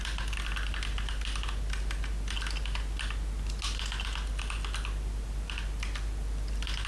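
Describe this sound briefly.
Typing on a computer keyboard: irregular runs of key clicks with short pauses between bursts, over a faint steady low hum.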